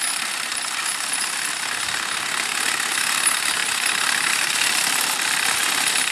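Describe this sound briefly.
Horse-drawn sickle-bar mower pulled by a mule team, its ground-driven gearing and reciprocating cutter bar clattering steadily as it cuts hay.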